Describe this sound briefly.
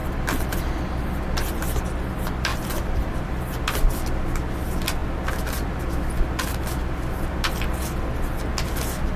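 Deck of tarot cards being shuffled and handled by hand: a run of short, irregular card clicks and flicks over a faint steady low hum.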